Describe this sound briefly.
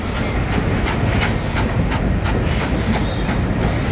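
LMS Princess Coronation class Pacific 6233 'Duchess of Sutherland' pulling away slowly.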